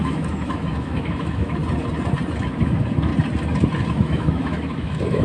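Engine running steadily with a low, even hum.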